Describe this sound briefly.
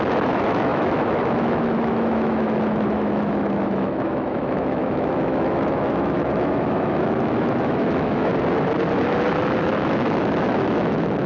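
Yamaha R1 inline-four sport-bike engine running hard at high revs, heard onboard under heavy wind rush on the microphone.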